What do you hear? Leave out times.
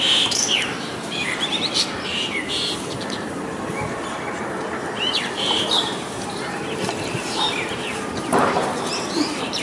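Small birds chirping: short, quick, high calls in scattered clusters over a steady outdoor background.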